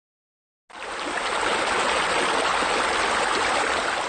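Water running and falling over a pool's waterfall, a steady rush that fades in about a second in, grows louder, then eases off near the end.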